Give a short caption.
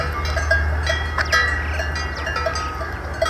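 Many cowbells clanking irregularly and overlapping, ringing at several different pitches.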